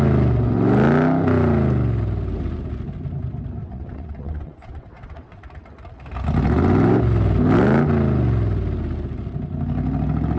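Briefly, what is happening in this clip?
1978 RAM AC Cobra's engine revving through its side-exit exhaust.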